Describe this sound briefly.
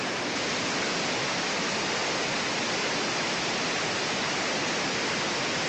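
Angle grinder with a 9-inch disc cutting through a house brick, heard through a webcam microphone as a steady, unchanging hiss-like rush with no clear whine.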